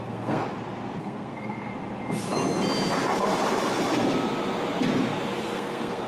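Fukuoka City Subway 1000N series train running, heard from inside the car: a steady rumble of wheels on rail. About two seconds in it grows louder with brief high-pitched squeals. There is a short knock near the start and another about four and a half seconds in.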